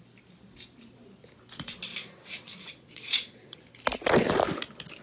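A Lego-brick spinning top and a plastic Beyblade spinning in a battle, ticking and knocking against each other, with a run of louder, rapid clattering about three and a half seconds in.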